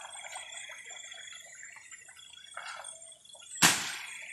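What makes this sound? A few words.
water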